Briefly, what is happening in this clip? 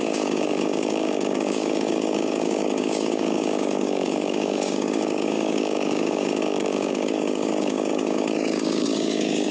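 Husqvarna 125 two-stroke chainsaw with a modified exhaust running steadily at idle.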